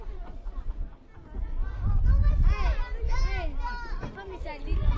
Taranto, città vecchia, costruzione park Urka di LABuat - Taranto, Voci Parco Giochi LABuat